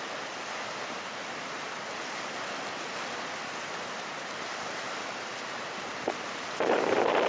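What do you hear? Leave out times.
Steady outdoor wind hiss.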